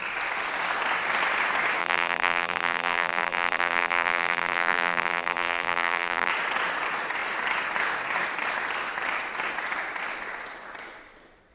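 Audience applauding, starting suddenly at the end of a piece, holding steady for about eleven seconds and then dying away.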